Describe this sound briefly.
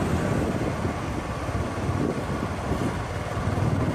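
Wind buffeting the microphone over engine and road noise from a moving ride in traffic.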